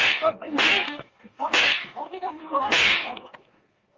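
A man being slapped repeatedly: five loud, sharp slaps about a second apart, each followed by a short cry from the man being hit.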